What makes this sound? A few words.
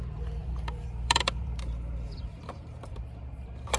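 mirror cap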